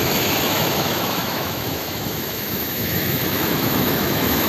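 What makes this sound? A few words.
ocean waves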